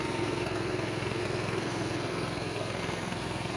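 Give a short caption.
Small 6.5 hp single-cylinder air-cooled engine running steadily, driving a mini rice-milling machine.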